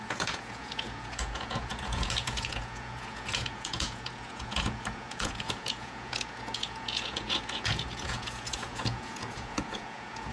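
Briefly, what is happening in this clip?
Diagonal wire cutters snipping through the wires of a small circuit board, with small board pieces being handled and set down on a wooden bench: a run of irregular sharp clicks and snaps.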